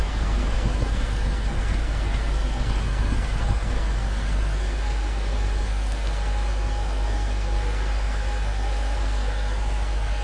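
Falcon 9 rocket's engines heard as a distant low rumble with an irregular crackle during first-stage ascent. The rumble eases about four to five seconds in, leaving a steady low hum with a faint steady tone.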